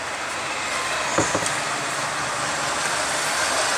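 Steady background noise with two quick light knocks close together about one and a half seconds in, as the graph-paper notebook is handled to go to the next page.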